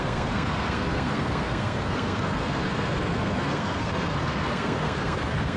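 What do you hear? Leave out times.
Rushing stream water: a steady, even rush that runs on without a break.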